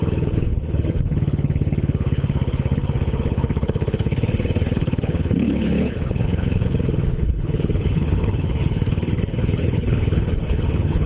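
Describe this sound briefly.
KTM enduro motorcycle's single-cylinder four-stroke engine running at speed, heard from on the bike with wind rushing over the microphone.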